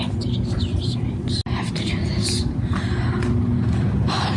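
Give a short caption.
A person whispering in short breathy bursts over a steady low hum.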